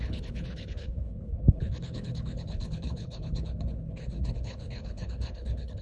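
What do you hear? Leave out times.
Sharpie permanent marker tip rubbing on paper in short strokes as black areas are filled in, faint, with a couple of sharp taps.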